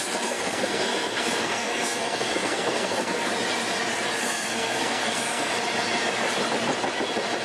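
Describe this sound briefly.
Freight train of tank cars rolling past at close range: the steel wheels rumble and clack steadily over the rail, with a faint steady squeal of wheels on the rail running through it.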